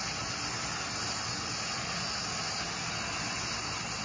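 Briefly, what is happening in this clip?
A steady, even hiss with no other events.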